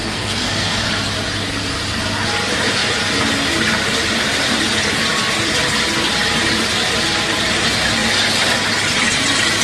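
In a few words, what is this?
aquarium water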